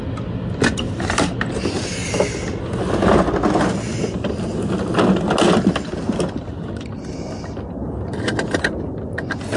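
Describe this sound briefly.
Plastic toy garbage trucks handled by hand.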